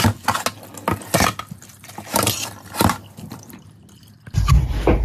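Scattered short knocks and taps of vegetables being handled in a stainless steel colander, several in the first half. A low steady hum comes in near the end.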